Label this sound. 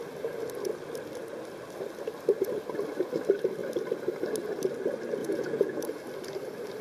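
scuba regulator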